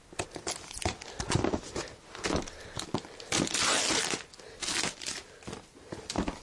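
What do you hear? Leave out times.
Clear plastic wrapping on a cardboard box crinkling and tearing as it is handled and pulled at, in irregular rustles with small clicks and scrapes.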